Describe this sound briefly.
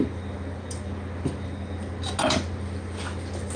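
Kitchen utensils clinking against a stainless steel mixing bowl and work surface.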